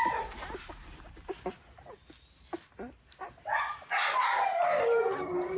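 Alaskan Malamute whimpering: a short whine right at the start, then faint clicks, then a louder, longer whine about three and a half seconds in that slides down in pitch.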